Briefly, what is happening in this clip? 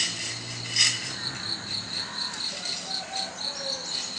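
Insects chirping in a steady, fast pulsing high trill, with a few light clinks of a spoon against glass jars.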